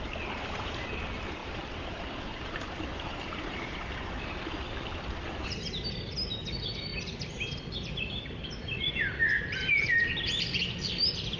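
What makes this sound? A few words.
stream, birds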